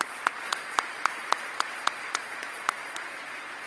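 Audience applauding. One clapper stands out with sharp, steady claps at about four a second, which stop about three seconds in, and then the applause begins to die away.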